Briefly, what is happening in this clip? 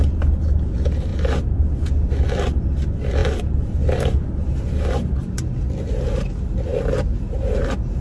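A paddle brush dragged again and again through thick, dry, kinky natural hair to detangle it: a rhythmic scratchy brushing, stroke after stroke, over a low steady hum.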